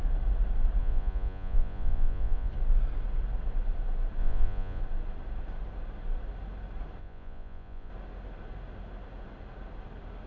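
Car road and engine noise heard from inside the cabin, a steady low rumble. It is louder at first and drops to a quieter, steadier hum about halfway through as the car slows to a stop.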